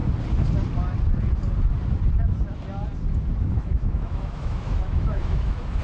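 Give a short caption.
Wind blowing across the microphone, a loud uneven low rumble that rises and falls in gusts, with faint voices of people nearby mixed in.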